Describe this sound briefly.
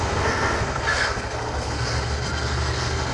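Kawasaki KLR 650 single-cylinder motorcycle engine idling, a steady low pulsing note.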